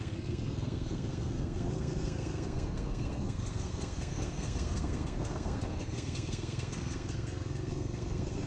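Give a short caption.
Motorcycle engine running steadily at low speed, heard from on the moving bike as a continuous low rumble.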